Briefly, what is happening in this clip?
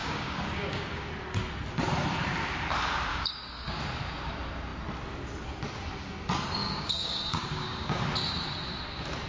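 Volleyballs being hit and bouncing on the court floor of a large gym.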